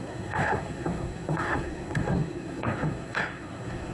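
A cooking spoon scraping and knocking against a nonstick frying pan while breaking up ground turkey sausage as it browns: several short scrapes and clicks, the loudest near the end.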